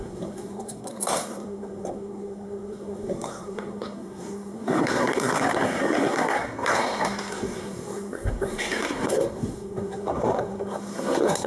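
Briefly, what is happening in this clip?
A plastic Lego toy truck handled on a hardwood floor: wheels rolling and bricks clicking and knocking in irregular runs.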